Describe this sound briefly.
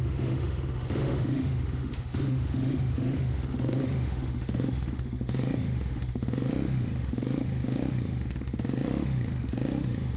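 Kawasaki KSR110's small single-cylinder four-stroke engine running through a newly fitted Nojima FASARM M titanium aftermarket muffler. For most of the time it swells and falls in short repeated throttle blips.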